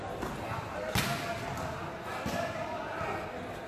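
A volleyball being struck or hitting the court: a sharp smack about a second in and another just over a second later, over a background of voices.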